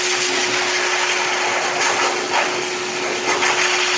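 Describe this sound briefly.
K-9 heavy-duty forced-air dog dryer blowing through its hose onto a Bernese mountain dog's coat.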